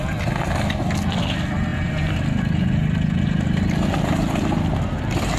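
Homemade remote-control 4x4 mower chassis driving: its two battery-powered electric drive motors and chain drives running with a steady hum that grows louder about halfway through. A few sharp clicks near the end.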